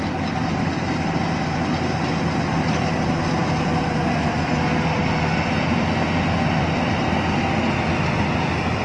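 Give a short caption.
Yanmar AW82V combine harvester's diesel engine and machinery running steadily while it harvests rice, growing louder as the machine comes closer.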